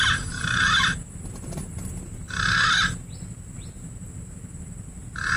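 Green pigeon (punai) calls: four short calls, two in quick succession at the start, another about two and a half seconds in and one near the end, over a steady high-pitched drone.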